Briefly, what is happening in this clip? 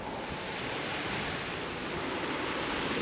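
Waves breaking and washing up a shingle beach in a steady rush of surf, with wind buffeting the microphone.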